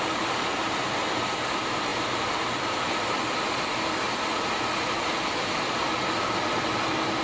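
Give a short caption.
Steady in-flight cockpit noise of a MiG-31 fighter.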